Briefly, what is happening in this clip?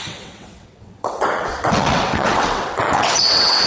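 Table tennis rally: the celluloid ball clicking off the rubber paddles and bouncing on the table in quick succession, echoing in a large hall.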